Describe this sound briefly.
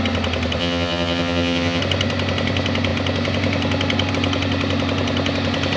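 Doosan DX220 excavator's diesel engine running steadily with a fast, even clatter.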